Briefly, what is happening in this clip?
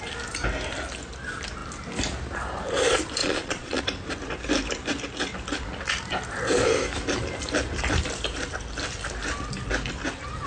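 Close-miked eating of spicy noodles: irregular wet chewing and slurping.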